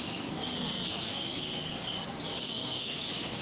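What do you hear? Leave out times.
A flock of budgerigars chattering continuously, a dense high twittering that swells and dips, over the steady noise of the aviary's ventilation fans.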